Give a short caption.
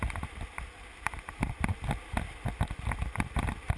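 Wind buffeting a helmet-mounted camera microphone, mixed with the rumble of street luge wheels rolling fast on asphalt.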